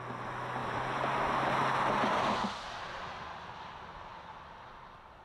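A car passing by: a rushing sound with a low engine hum swells to a peak about two seconds in, drops off sharply, then fades away.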